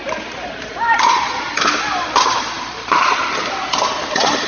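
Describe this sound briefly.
Pickleball paddles striking a plastic ball in a rally: sharp pops at irregular intervals, over a background of chatter in a large indoor hall.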